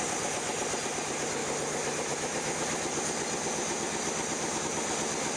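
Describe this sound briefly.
Silk reeling machines running: a steady, loud, rapid mechanical clatter of the reels and their drive.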